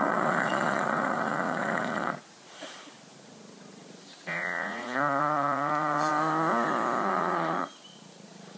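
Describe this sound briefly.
An Australian Bulldog snoring in her sleep.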